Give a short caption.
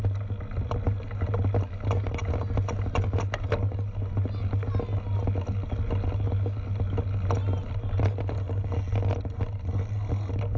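Mountain bike ride noise on an on-board action camera: a heavy, steady rumble of wind and vibration with frequent rattles and knocks as the bike runs over bumpy grass and dirt trail.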